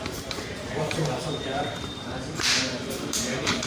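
A sharp snap about two and a half seconds in, followed by a few quicker clicks on a hard floor, over faint background voices.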